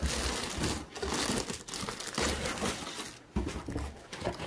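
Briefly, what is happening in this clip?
A clear plastic bag crinkling and rustling as it is pulled off a cardboard product box, with a few sharp knocks as the box is handled.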